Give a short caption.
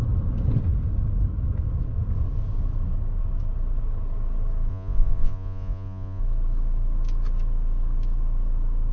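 Steady low rumble of engine and road noise inside a moving Jeep Renegade diesel's cabin.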